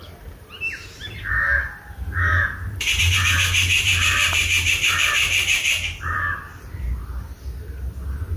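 Crows cawing, a run of about seven caws less than a second apart. In the middle a loud, high, rhythmic buzzing runs for about three seconds, over a low steady hum.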